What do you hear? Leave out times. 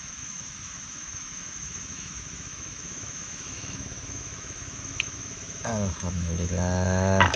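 Insects droning steadily at one high pitch in the riverside vegetation.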